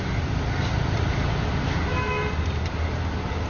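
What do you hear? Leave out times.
Road traffic with a steady low engine rumble.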